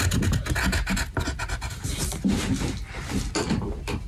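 Crayon scratching on paper in quick, short back-and-forth strokes as small areas are coloured in, with a sharper tap about one and a half seconds in and a louder knock about two and a half seconds in.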